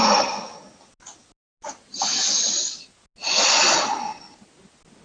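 A woman's faint breathing while holding a yoga pose: three audible breaths about a second and a half apart.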